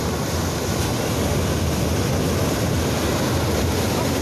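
Sea surf breaking and washing over the shallows of a sandy beach in a steady rush.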